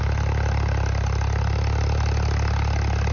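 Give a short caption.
Ford 3600 tractor engine running.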